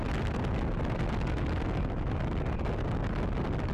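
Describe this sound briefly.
Steady rush of wind on the microphone together with road and tyre noise from a moving car, heard from inside the car by its side window.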